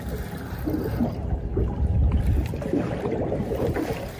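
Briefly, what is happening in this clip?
Wind buffeting the microphone and choppy water slapping against the hull of a small fibreglass boat, the noise swelling and easing unevenly.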